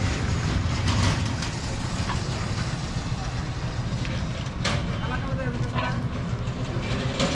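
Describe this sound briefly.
Roadside street noise: a steady low rumble with background voices, and a few sharp clinks of lids and utensils being handled at the pitha stall.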